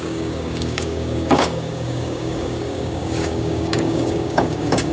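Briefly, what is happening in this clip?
Scattered sharp clicks and knocks of hands handling a domestic sewing machine and its parts at the needle plate, over a steady low hum.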